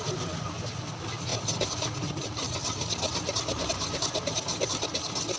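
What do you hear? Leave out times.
A long stirring rod scraping and knocking against a large iron kadai as a thick, grainy sweet mixture is worked.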